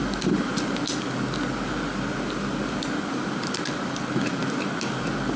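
Lock pick and tension wrench working the pins inside a CoBolt 50mm padlock: sparse, irregular small metallic clicks as the hook pick lifts pins in a stiff cylinder that the picker thinks may hold security pins.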